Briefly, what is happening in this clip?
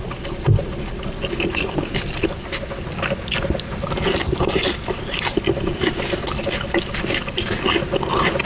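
A person chewing and biting a mouthful of rice with tripe and raw watercress, with soft wet smacking, crunching and small mouth clicks.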